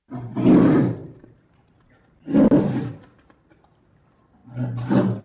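Three loud calls from a polar bear, each about a second long and about two seconds apart, the last one a little shorter.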